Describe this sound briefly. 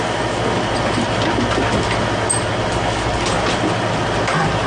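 Hand rasp filing the wooden handle of an oak strop paddle in quick back-and-forth scraping strokes.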